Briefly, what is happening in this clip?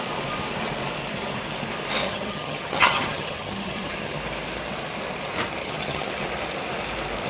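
Steady background hiss with three light clicks spread through it.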